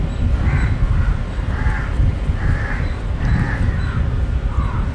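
A bird cawing repeatedly, a series of short harsh calls a little more than one a second, over a steady low rumble.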